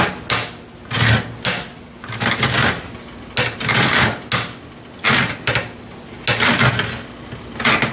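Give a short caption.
Orange peel being rubbed over a flat metal grater for zest.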